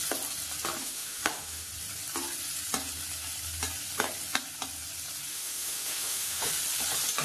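Sliced onions sizzling in hot oil in a pressure cooker, with repeated sharp clicks of a metal slotted spoon striking and scraping the pot as the onions are tipped in and stirred. The clicks come about twice a second at first and thin out in the second half.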